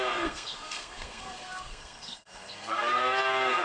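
Cattle mooing: two long moos, one at the start and one about three seconds in, each falling in pitch as it ends.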